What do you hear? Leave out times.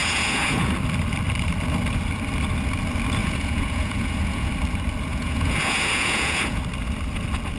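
Wind rushing over a small action camera's microphone while descending under an open parachute canopy.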